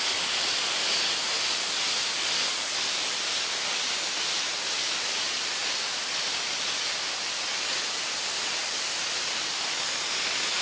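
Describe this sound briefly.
Dry ice blasting nozzle spraying compressed air and dry ice pellets in a loud, steady hiss, stripping grease and grime off a lacquered metal part without harming the finish.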